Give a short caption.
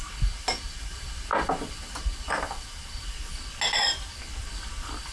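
Cutlery and dishes clinking during a meal.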